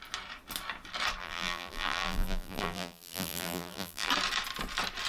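Gold metal chain strap jingling and clinking as it is handled and attached to the bag, with repeated small metallic clicks throughout.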